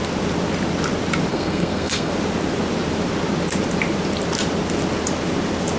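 Metal ladle scooping and spreading thick tomato sauce over lasagna noodles in a glass baking dish: quiet wet squishing with a few faint clicks of the ladle against the glass, over low room noise.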